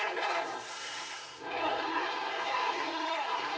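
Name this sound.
train horn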